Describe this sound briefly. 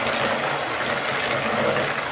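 Electric hand mixer running steadily, its beaters whipping eggs and sugar in a plastic bowl until the mixture turns white and fluffy.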